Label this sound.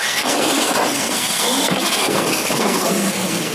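RC truck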